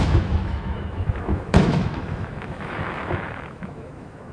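Aerial firework shells bursting. A sharp loud bang at the start and a second about a second and three-quarters in, each followed by a long echo that fades, then a few fainter pops later on.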